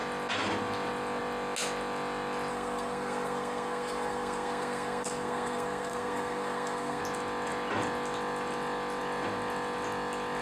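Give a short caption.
Kittens chewing raw chicken heads: a handful of short, sharp crunches scattered through.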